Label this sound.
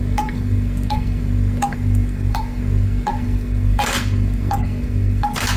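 dripping tap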